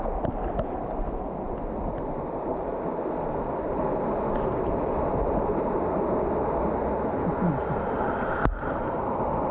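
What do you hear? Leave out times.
Steady rushing of a mountain stream's water over rocks.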